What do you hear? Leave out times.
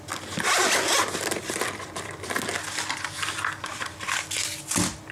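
Zip of a small hard-shell carrying case being pulled open.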